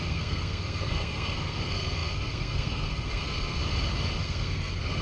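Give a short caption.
2005 Harley-Davidson Road King's Twin Cam 88 V-twin engine running steadily at freeway speed, under wind rushing over the microphone and tyre roar.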